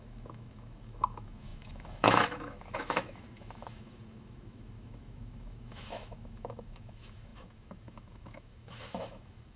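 Small metal clicks and light scraping of a watchmaker's screwdriver and tweezers on the screws and train bridge of a Seiko 62MAS watch movement, with a brief louder clatter about two seconds in.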